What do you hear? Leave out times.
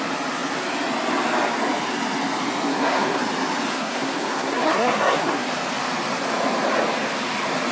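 Pressure washer spraying a wooden deck: a steady hiss of the high-pressure jet on the wet boards, swelling and easing as the wand sweeps back and forth.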